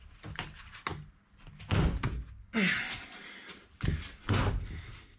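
Solid rubber tire being forced by hand onto a Xiaomi M365 scooter wheel rim in a vise: a series of dull thunks and slaps. The loudest come about two seconds in and again about four and a half seconds in, with a scraping rub of rubber around three seconds in.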